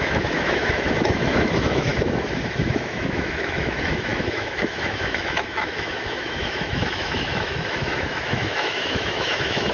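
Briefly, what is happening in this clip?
Bicycle rattling and clattering as it rolls over a rough, cracked concrete road, with a steady rush of road noise.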